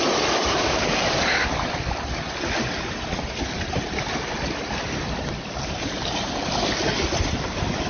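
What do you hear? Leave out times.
Small sea waves lapping and splashing among the boulders of a rock breakwater, with wind buffeting the microphone.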